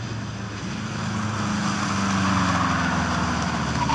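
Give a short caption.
Rally-sprint cars, among them Subaru Imprezas with flat-four engines, driven hard one after another, their engines revving up and falling away through gear changes and corners.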